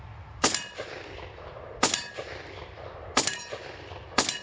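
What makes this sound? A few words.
shotgun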